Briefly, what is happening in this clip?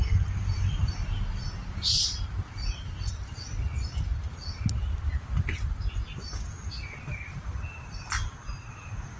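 Outdoor summer ambience.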